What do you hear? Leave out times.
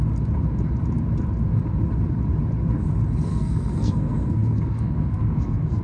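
Boeing 737 MAX 8 cabin noise during climb-out just after takeoff, heard inside the cabin over the wing: the CFM LEAP-1B engines and airflow making a steady low rumble, with a faint steady tone above it.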